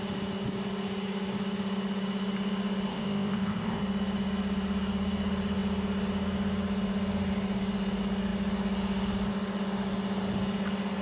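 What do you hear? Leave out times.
Truck-mounted crane's engine running steadily while holding a suspended load.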